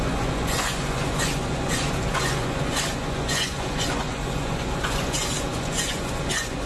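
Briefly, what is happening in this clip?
Concrete mixer truck's diesel engine running steadily.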